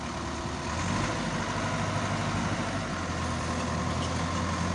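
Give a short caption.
Engine of a homemade olive-harvesting machine running steadily, its note shifting up and down several times as its hydraulic boom works the frame into the trees.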